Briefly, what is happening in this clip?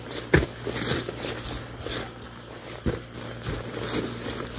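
Rustling and crackling of grass and dry twigs close by, with scattered sharp snaps and clicks.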